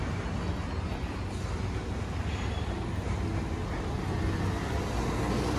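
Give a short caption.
Low, steady rumble of street traffic.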